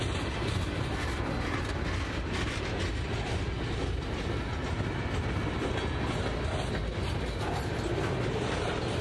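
Freight cars of a CSX freight train rolling steadily past close by: a continuous loud noise of steel wheels running on the rails, with a light clatter over the rail joints.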